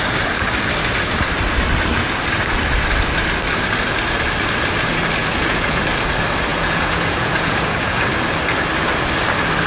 Audio recorded by Hannah Withers and Hudson Withers. Walking on Trail 4, Ouabache State Park, Bluffton, IN. Recorded at an Arts in the Parks Soundscape workshop at Ouabache State Park, Bluffton, IN. Sponsored by the Indiana Arts Commission and the Indiana Department of Natural Resources.
Bluffton, IN, USA